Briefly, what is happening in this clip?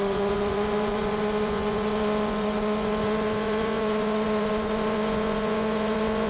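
2006 Suzuki GSX-R1000 K6's inline-four engine running through a full Yoshimura titanium exhaust under way, its note held fairly steady at cruising revs.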